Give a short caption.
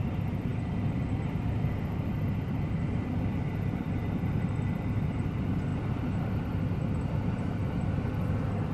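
Steady low rumble with the faint whine of a jet airliner on landing approach.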